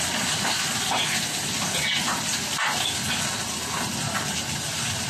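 Food sizzling steadily as it fries in a pan, with a few sharp clicks over it, the loudest about two and a half seconds in.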